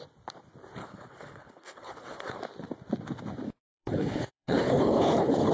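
Rushing noise of wind on a phone microphone and a snowboard sliding through fresh powder. It starts faint, grows louder from about two seconds in, and cuts out twice briefly around the middle before running loud and steady.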